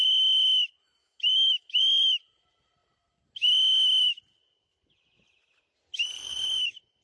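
Loud, shrill whistle at one steady high pitch, blown in five blasts: a long one at the start, two short ones just after a second in, then two longer ones about a second apart in the middle and near the end. It is a pigeon keeper whistling to his flock in flight.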